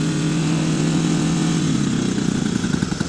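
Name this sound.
model aircraft engine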